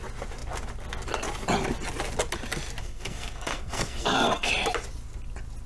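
Light clicks, taps and knocks of hands rummaging among items to pick out a beer can, with a couple of louder rustles about one and a half and four seconds in. A low steady hum runs underneath, and the handling stops about a second before the end.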